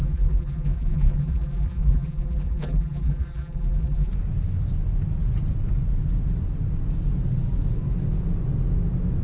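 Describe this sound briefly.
Inside a Honda Clarity accelerating hard from a standstill in EV mode.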